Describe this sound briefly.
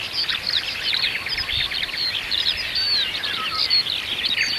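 Dawn chorus of many songbirds singing at once: a dense, unbroken tangle of overlapping high chirps, trills and whistles with no pause.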